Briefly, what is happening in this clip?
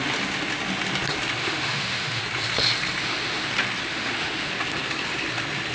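Graham Farish N gauge Class 66 model locomotive and its freight wagons running on the track, a steady light whirring rattle of the motor and wheels.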